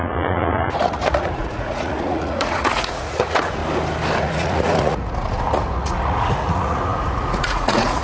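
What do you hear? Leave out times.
Skateboard wheels rolling on concrete, broken by many sharp clacks of tail pops and landings. Trucks grind along ledges and a metal flat bar, with a sudden change in the sound at each cut between clips.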